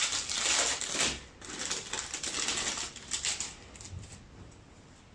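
Packaging crinkling and rustling in the hands as small sew-on patches are unwrapped and handled, in irregular crackly bursts that stop about three and a half seconds in.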